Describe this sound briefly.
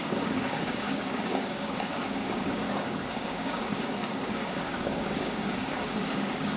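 Steady rushing, swirling water, growing gradually louder and deeper in tone as it goes.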